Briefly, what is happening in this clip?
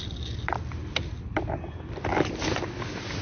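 Scattered sharp clicks and knocks of a piece of glass and feeding things being moved about.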